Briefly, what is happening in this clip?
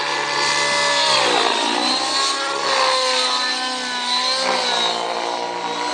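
Curtis Youngblood Rave 90 nitro RC helicopter in aerobatic flight: engine and rotor blades running hard, their pitch repeatedly dipping and rising again through the manoeuvres.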